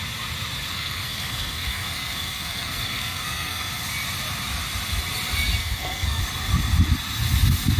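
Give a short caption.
Steady outdoor background hiss.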